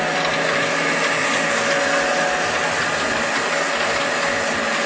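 Steady whir and rush of air with a faint steady whine from a running Monarch 10EE toolroom lathe, at the back by its electrical cabinet and cooling motor.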